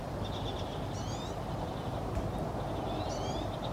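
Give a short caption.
Small songbirds singing faintly.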